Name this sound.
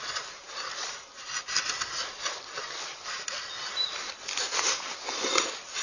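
drawknife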